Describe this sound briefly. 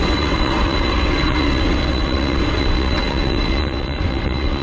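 Boeing 747-400's four jet engines running at low taxi power as the jumbo taxis toward the microphone.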